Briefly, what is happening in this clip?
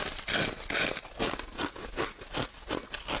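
A person biting into and chewing a slab of flaky freezer frost: dense crisp crunching throughout.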